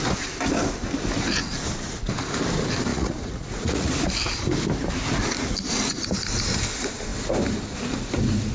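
Plastic garbage bags rustling and crinkling as they are shifted and rummaged through by hand, with irregular small knocks and bumps throughout.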